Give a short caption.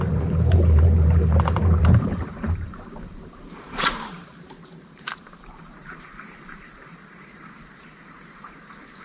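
A steady, high-pitched insect chorus that keeps on through the whole stretch.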